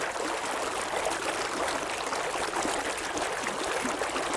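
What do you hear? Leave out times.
A shallow stream of water running and trickling over stones, a steady bubbling rush with no pauses.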